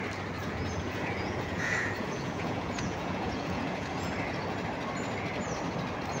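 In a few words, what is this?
crow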